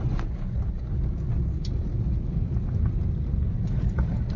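Car driving on an unpaved dirt and gravel road, heard from inside the cabin: a steady low rumble with scattered small clicks and rattles.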